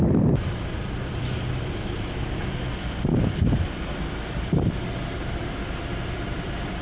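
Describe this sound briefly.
Strong gusty wind buffeting the microphone.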